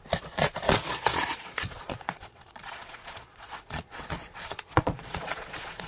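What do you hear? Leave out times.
Scissors slitting the packing tape along the seam of a corrugated cardboard box, an irregular run of scratchy cuts and scrapes.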